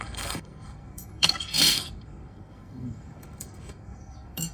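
Tableware being handled: a few sharp clinks and knocks of glasses and dishes being set down, with a short scraping rustle about two seconds in and a quick run of clinks near the end.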